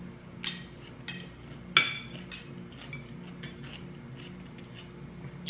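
Metal spoon and fork clinking against a ceramic dinner plate while eating: several short clinks, the loudest about one and a half seconds in and a quick pair near the end.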